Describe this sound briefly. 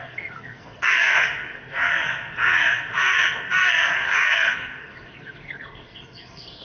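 A crow cawing.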